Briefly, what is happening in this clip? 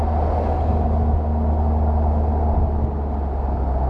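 BMW M Roadster's straight-six engine under way with the roof down.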